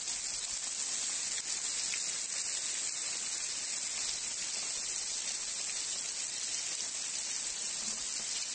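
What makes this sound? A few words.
rain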